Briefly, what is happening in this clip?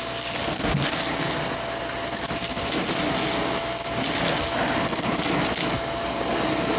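Shark vacuum cleaner running with a steady motor whine while sucking up pebbles, beads, buttons and coins from carpet.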